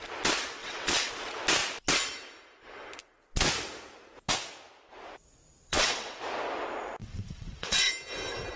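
A string of about nine black powder gunshots from cap-and-ball revolvers and a long gun, each a sharp crack with a short decaying echo, cut together with abrupt breaks. Near the end a hit on a hanging steel plate target rings on.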